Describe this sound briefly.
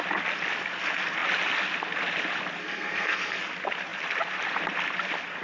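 Windsurf board moving across choppy sea.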